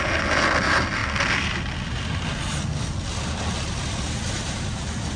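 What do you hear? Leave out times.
Wind-driven rain pelting a vehicle's windows and roof, heard from inside the vehicle as a steady rushing hiss.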